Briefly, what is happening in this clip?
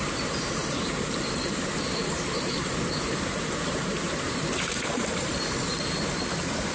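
Spinning reel being cranked on a retrieve, a faint steady whirr of the rotor and line.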